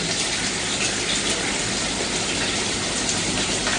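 A faint, steady hiss with no distinct clicks or knocks.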